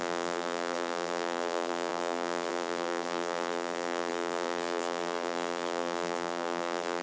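The Firehole River's current rushing steadily over a choppy stretch of water.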